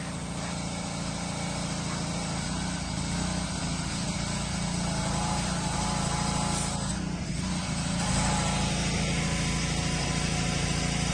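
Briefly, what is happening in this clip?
Pressure washer running steadily.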